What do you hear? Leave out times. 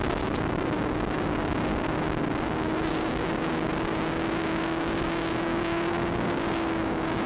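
In-car sound of a VW Golf GTI MkII rally car driven hard on a gravel stage: the engine runs at high revs, its note stepping up and dipping a few times with gear changes and lifts, over a steady rush of gravel and wind noise.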